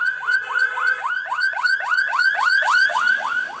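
Emergency vehicle siren on a fast yelp, a quick run of rising whoops about four a second.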